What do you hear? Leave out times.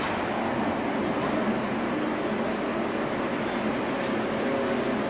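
A CNC steel sheet cut-to-length line running, its leveling rolls and drives making a steady mechanical noise.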